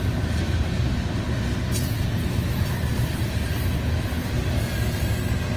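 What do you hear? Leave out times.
Freight cars of a Florida East Coast Railway train rolling past at a grade crossing: a steady low rumble of wheels on rail, with short high-pitched squeaks from the wheels now and then.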